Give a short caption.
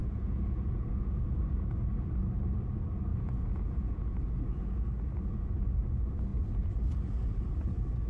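Car driving along a road, heard from inside the cabin: a steady low rumble of engine and road noise.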